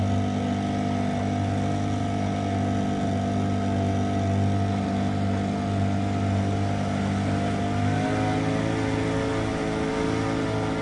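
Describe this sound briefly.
Small motorboat's engine running steadily under way, with water and wind noise.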